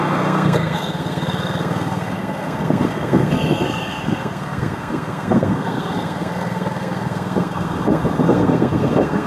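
Motorcycle engine running at a steady pace while riding, with road rumble and a few bumps.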